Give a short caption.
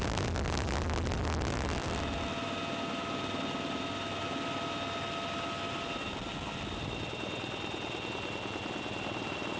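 Military helicopter in flight, rotor and turbine noise.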